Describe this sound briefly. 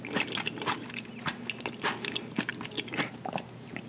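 Close-miked chewing of fresh mozzarella and tomato slices dressed with balsamic, many small wet mouth clicks.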